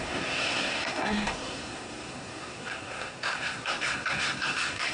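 Scissors cutting the overhanging paper away from the edge of an art journal page: paper rustling and scraping, then a run of short, sharp snips in the second half.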